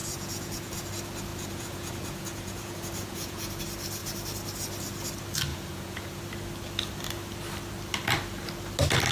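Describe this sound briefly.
Felt-tip marker faintly rubbing on paper as a drawing is coloured in, over a low steady hum, with scattered clicks and taps of markers being capped, uncapped and set down on a wooden table.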